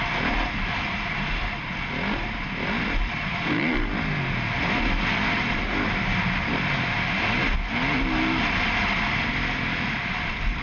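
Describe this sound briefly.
Onboard sound of a TM MX450Fi motocross bike's single-cylinder four-stroke engine at race pace, revving up and falling back again and again. A few sharp knocks come through along the way.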